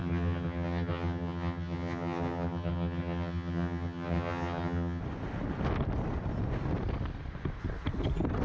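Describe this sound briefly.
Wind buffeting the microphone of a camera mounted on the outside of a moving car: a loud, steady rush.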